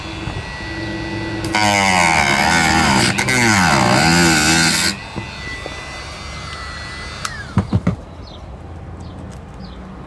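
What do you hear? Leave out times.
Dremel rotary tool with a small cut-off disc grinding through the body of a round plastic gas lighter to get at its filler valve: three long stretches of loud cutting, with a steady high whine in the gaps between them.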